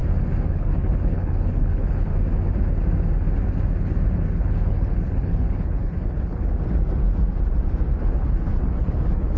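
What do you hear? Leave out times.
Steady in-cab drone of a 1977 Jeep Cherokee at highway speed: low engine rumble and road noise with no break.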